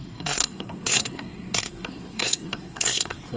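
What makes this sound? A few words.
ratchet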